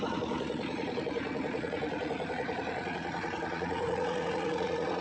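A heavy vehicle's engine idling steadily, with a steady higher hum joining about three and a half seconds in.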